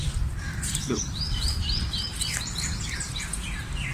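A bird singing: a quick run of about seven repeated high whistled notes, followed by a few lower falling notes, over a low rumble.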